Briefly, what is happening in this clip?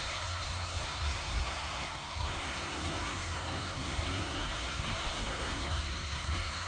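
Electric motors and gearboxes of a Huina remote-control toy excavator whirring as its arm works, stopping and starting several times with the pitch rising and falling.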